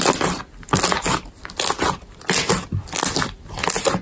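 A large fluffy slime being kneaded and squeezed by hands, giving short squishing, crackling sounds in irregular bursts, about six in four seconds.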